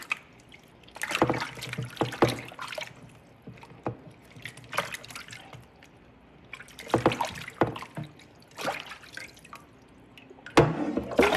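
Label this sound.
water splashing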